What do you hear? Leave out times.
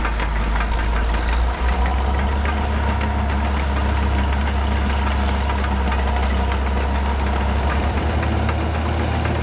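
Caterpillar D6D SA VHP crawler tractor's six-cylinder turbo diesel running loud and steady while it works an 8-furrow mounted plough, its steel tracks clattering. The engine note shifts a few times.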